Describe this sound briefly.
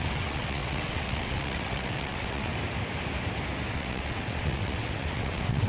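Fountain jets splashing steadily into a pool.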